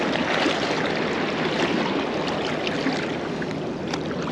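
Fast, shallow river rapids rushing steadily around a wading angler, an even wash of water with scattered faint ticks.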